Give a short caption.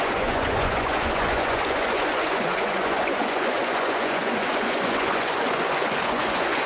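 Small creek flowing over shallow riffles.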